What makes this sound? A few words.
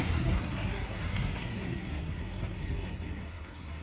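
truck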